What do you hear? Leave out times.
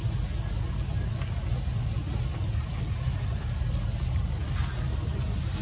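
Steady chorus of forest insects, a continuous high shrill at two pitches, over a low steady rumble.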